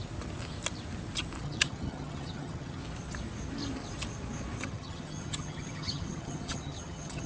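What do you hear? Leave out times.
Close chewing and mouth clicks of someone eating rice and fish by hand, over a steady low rumble.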